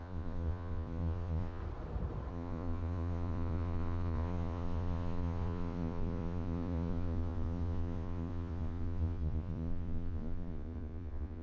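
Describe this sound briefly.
Wind rushing over the microphone and the tyre rumble of a Giant Talon 2 mountain bike riding on an asphalt road.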